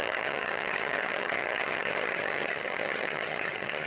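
Arena crowd applauding, a steady patter of many hands with individual sharp claps standing out.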